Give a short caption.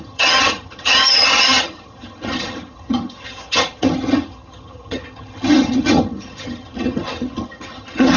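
Cordless drill run in three short bursts, a steady whine each time, on the top cover of a steam engine. Softer rustling and knocks follow.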